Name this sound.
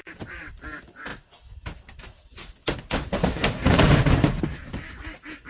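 animal calls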